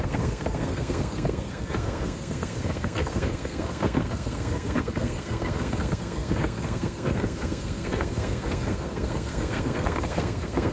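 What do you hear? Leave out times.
Rigid inflatable boat running at speed: heavy wind buffeting on the microphone over the steady rush of water and spray along the hull and the drone of the outboard engine.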